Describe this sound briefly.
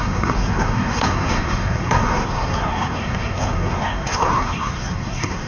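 Tennis balls struck by rackets and bouncing on a hard court.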